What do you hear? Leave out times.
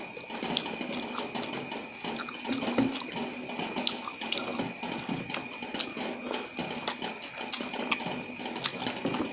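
Close-up eating sounds of noodles and fresh tamarind leaves: wet chewing, slurps and lip smacks, with many small sharp mouth clicks.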